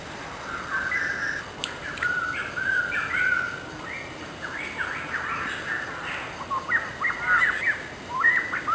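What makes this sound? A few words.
bird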